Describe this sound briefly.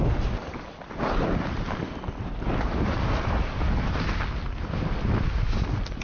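Wind buffeting the microphone of a skier moving downhill, mixed with the hiss of skis running through powder snow.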